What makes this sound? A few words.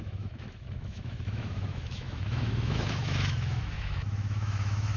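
motorcycle engine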